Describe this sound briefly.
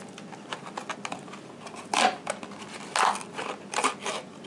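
Cardboard toy box and its packaging being handled and worked open by hand: irregular clicks, taps and crinkling of cardboard and paper.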